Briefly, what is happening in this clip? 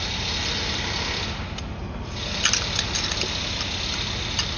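Thin steel brake pad clip being pushed and worked by hand into a disc brake caliper bracket.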